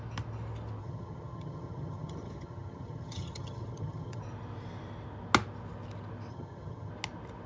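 Flat-blade screwdriver prying at the plastic housing of a C5 Corvette ignition switch: small scattered clicks and scrapes of plastic, with one sharp click a little past halfway and a smaller one near the end as the clips are worked loose. A steady low hum runs underneath.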